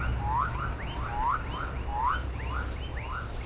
Varios Grillos y sapos al lado de una carretera.
Casanare, Colombia, June 2013